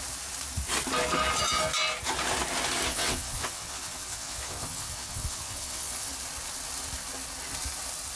Soundscapes > Indoors
Barbecue - 2 (longer version)
The sound of meat sizzling on the barbecue grill, the tongs moving and touching the plate. Recorded with a Zoom H1essential.
burn, grill, meat, cook, fire, bacon, sizzle, barbecue, smoke, hot, burning